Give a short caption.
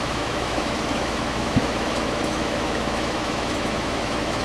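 Steady hiss of a Carlisle CC glassworking torch flame burning at the bench.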